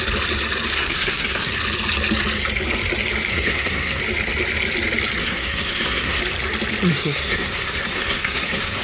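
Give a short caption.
Shallow creek water trickling and splashing steadily, with dogs wading through it.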